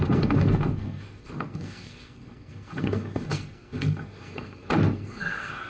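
A plastic track adapter being forced along a kayak's accessory track, scraping and catching on the raised round-headed screws that hold the track down, with scattered knocks and one sharp, loud thunk about four and a half seconds in.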